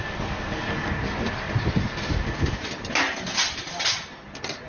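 Laser cutting machine running: a steady mechanical hum with a faint high whine. A few short, sharp noisy bursts come from about three seconds in.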